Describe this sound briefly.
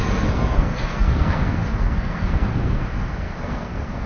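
Jet engines of a departing jetBlue twin-engine airliner rumbling loudly as it climbs away after takeoff.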